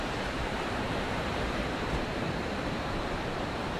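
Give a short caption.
Ocean surf breaking and washing on the beach: a steady, unbroken rush of waves.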